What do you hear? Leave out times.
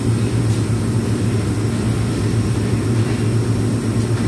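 Submerged arc welding equipment running: a steady low electrical hum over a rumbling noise.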